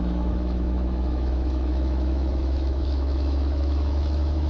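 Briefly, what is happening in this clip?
Motor vehicle engine running and revving.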